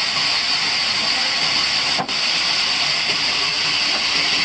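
Large vertical band saw cutting through a log, making a steady hiss, with a momentary gap about two seconds in.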